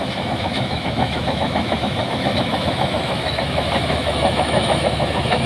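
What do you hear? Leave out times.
SHANTUI crawler bulldozer working: its diesel engine runs steadily under a continuous rapid clatter of the steel tracks.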